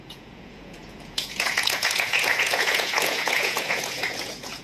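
Audience applauding: the clapping starts about one and a half seconds in and dies away near the end.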